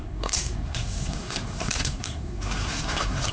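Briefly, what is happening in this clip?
Cheeta slate pencils clicking and clattering against one another and their cardboard box as they are handled and packed, with rustling of the paperboard box, over a low steady hum.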